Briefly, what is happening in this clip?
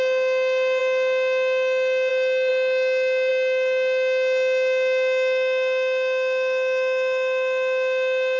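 ASC T-121 outdoor warning siren sounding a steady alert signal: one loud, held pitch with a ladder of overtones and no rise or fall, swelling slightly in loudness now and then.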